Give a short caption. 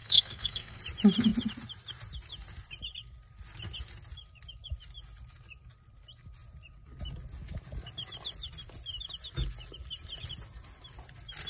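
Baby chicks peeping: many quick, high cheeps in overlapping runs.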